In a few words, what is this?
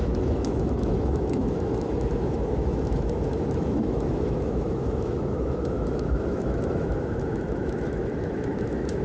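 thunderstorm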